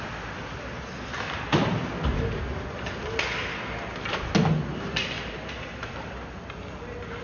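Ice hockey play in a rink: a handful of sharp clacks and thuds from sticks, puck and boards, bunched between about one and a half and five and a half seconds in, over steady rink noise.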